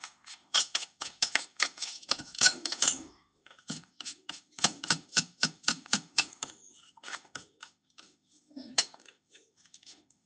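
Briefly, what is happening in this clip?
Rapid, irregular clicks and taps of hands working on a disassembled computer power supply's metal case.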